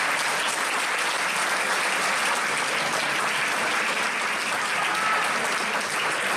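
Audience applauding steadily, a dense clatter of many hands clapping in a concert hall.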